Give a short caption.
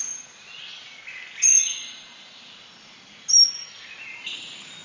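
Forest bird calls.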